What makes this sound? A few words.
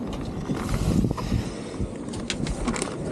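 fishing reel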